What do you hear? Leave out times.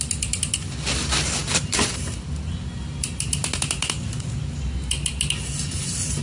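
Correction tape dispenser being drawn across paper, its roller and take-up reel giving several short runs of rapid ratcheting clicks, one run per stroke.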